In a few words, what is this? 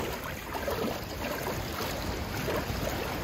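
ocean waves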